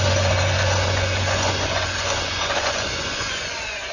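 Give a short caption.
Electric hand mixer running faintly.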